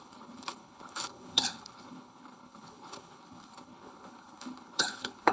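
Metal spoon stirring dressed salad in a glass bowl: soft wet mixing, with a sharp clink about one and a half seconds in and a few quick clinks near the end.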